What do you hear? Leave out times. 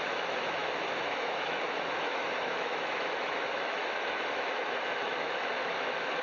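Steady rush of wind and engine-and-propeller noise from a Piper PA-12 Super Cruiser in flight, picked up by a camera mounted outside on the wing strut.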